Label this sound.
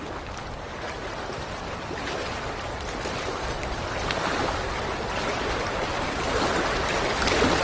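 water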